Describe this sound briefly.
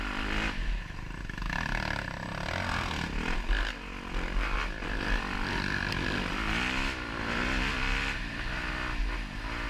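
Dirt bike engine revving up and down as the bike rides fast along a rough dirt trail. Its pitch climbs and drops repeatedly.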